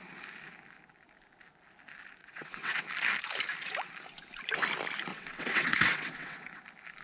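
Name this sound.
kayak paddle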